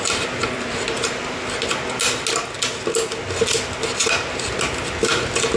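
The cut-down bottom of a thin PET plastic bottle clicking and crackling in the hands as its slit, folded rim is pressed: sharp, irregular clicks a few times a second.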